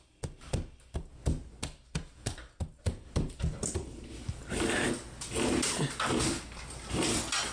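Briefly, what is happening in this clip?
Hand work on a flush-mount in-ceiling speaker: a quick run of sharp clicks and taps.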